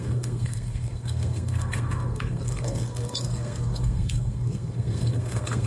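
Soft glossy slime being stretched, folded and squeezed by hand, giving scattered small sticky clicks and wet squelches.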